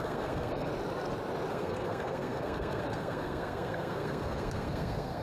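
Steady wash of choppy river water, with wind rumbling on the microphone.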